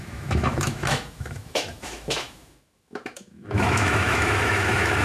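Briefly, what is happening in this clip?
Sharp knocks and clicks in a steel food-processor bowl.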